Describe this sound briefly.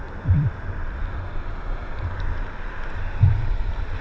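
Surf water sloshing and slapping against a camera held at the surface in shallow whitewater.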